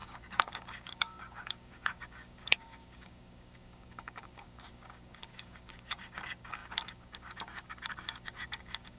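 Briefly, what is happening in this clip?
Lock pick scraping and clicking inside a Miwa EC magnetic-pin cylinder lock, picked up by a microphone on the lock body.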